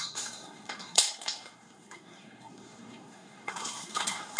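Kitchen utensils clinking against a mixing bowl while sugar is added to cream cheese. There is a quick cluster of clinks at the start, a single sharp clink about a second in, and a longer run of clattering near the end.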